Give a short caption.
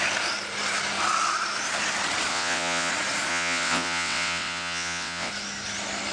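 Several 1/8-scale radio-controlled late model race cars lapping an oval together, their small engines whining past the microphone in waves that rise and fall, with a steady low hum underneath.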